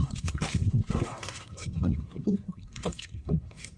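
Irregular knocks and thumps of handling gear aboard a small fishing boat, with water splashing against the hull.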